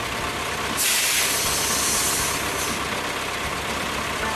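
Heavy truck's diesel engine idling steadily, with a loud hiss of air brakes about a second in that fades away over the next second or two.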